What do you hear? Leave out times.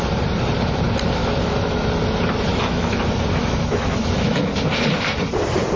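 Tracked hydraulic excavator's diesel engine running under load while it digs and loads, with frequent knocks and clanks of the bucket and tracks.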